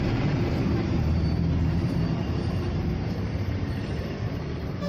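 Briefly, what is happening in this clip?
Steady street background noise: traffic and indistinct voices.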